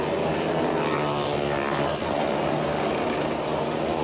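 Several motorcycle engines running together as the bikes circle the wooden wall of a well of death, making a loud, steady, dense drone.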